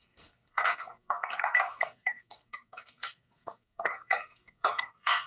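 Wooden spoon tossing chopped salad in a glass bowl: irregular scrapes and light clicks of the spoon against the glass, starting about half a second in.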